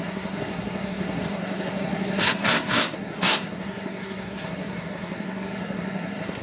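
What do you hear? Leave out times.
Pneumatic ratchet giving several short bursts as it undoes the clutch pressure plate bolts.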